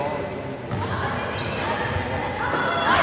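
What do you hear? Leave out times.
A basketball bouncing repeatedly on a hardwood court, echoing in a large sports hall, with voices calling out over it.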